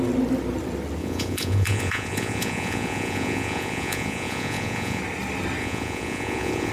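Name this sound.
slime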